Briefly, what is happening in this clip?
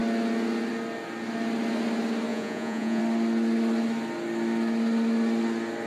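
Hydraulic pump unit of an Enerpat T200XL metal baler running with a steady, pitched hum while it presses scrap radiators.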